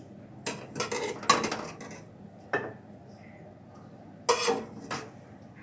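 Metal spatula scraping and knocking against a wok and a ceramic plate while cooked semolina is scooped out and served: a string of separate clinks and scrapes, the loudest a little under one and a half seconds in and again near four and a half seconds in.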